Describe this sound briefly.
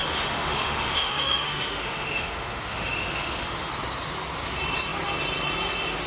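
Busy city street traffic.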